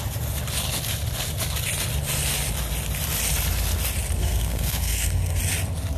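Dry fallen leaves crunching and crackling under a pit bull puppy's paws and a ball as it scrambles around on them. Many small irregular crackles sit over a steady low rumble.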